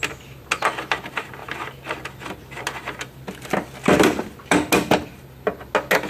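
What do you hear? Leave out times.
A cordless screwdriver runs briefly, among a string of clicks and knocks as screws and the lid of a Hypertherm Powermax 45 plasma cutter are fitted back together.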